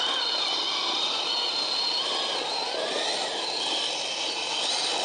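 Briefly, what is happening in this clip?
Electric drive motors and gearboxes of a 3D-printed radio-control Kettenkrad model whining as it drives, with its plastic tracks clattering. The whine rises and falls in pitch with speed. It is quieter as the model runs off across the grass and louder as it comes back close.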